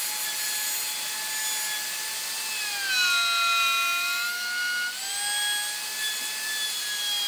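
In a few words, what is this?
power tool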